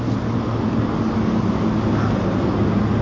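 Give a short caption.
Powerboat engines running at speed over the rush of spray and wind.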